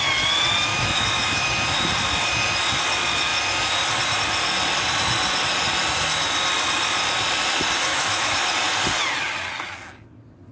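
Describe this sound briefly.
Rotary hammer drill boring a hole into a stone floor slab, its motor whine wavering in pitch as the bit bites.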